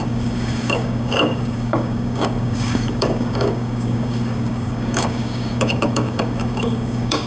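Scattered clicks and creaks of a tap being turned by hand with a wrench, cutting a 1/2-20 thread in a steel part held in a lathe, over a steady low hum. The sound cuts off suddenly just before the end.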